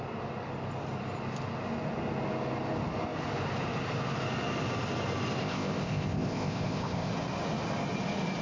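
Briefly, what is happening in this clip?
Class 66 diesel locomotive passing with an intermodal container freight train.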